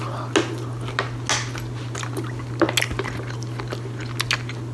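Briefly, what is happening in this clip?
Close-up chewing and biting of pizza crust, eaten fast, with irregular crisp crunches.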